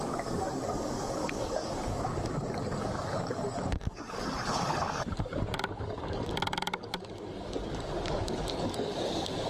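Scuba diver's exhaust bubbles gurgling and rushing, recorded underwater, with a short break about three and a half seconds in.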